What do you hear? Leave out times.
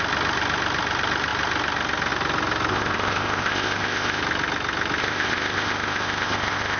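Massey Ferguson diesel tractor engine running steadily under load as the tractor, a log chained to its rear tyre, works its way forward out of a deep mud hole.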